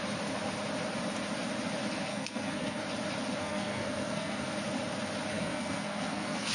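Crosley 25AY tube radio playing steady static hiss with a faint low hum through its speaker, with one sharp click about two seconds in.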